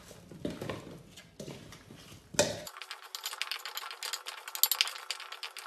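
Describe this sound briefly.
Cubed radish being tossed and mixed by hand in a large stainless steel bowl: chunks knock and click irregularly against the metal.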